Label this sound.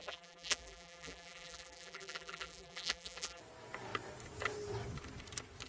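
handling noise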